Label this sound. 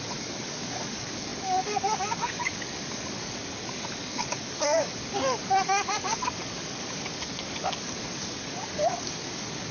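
child laughter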